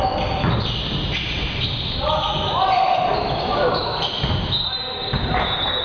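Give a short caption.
Indoor basketball game in a large, echoing gym: the ball bouncing on the hardwood floor amid indistinct voices of players and spectators.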